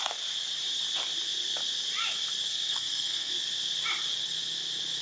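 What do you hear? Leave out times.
Steady, high-pitched drone of a chorus of insects.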